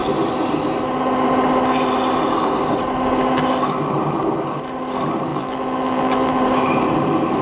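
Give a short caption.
Hand file deburring the edges of a brass workpiece spinning in a metal lathe: several separate filing strokes over the steady hum of the running lathe.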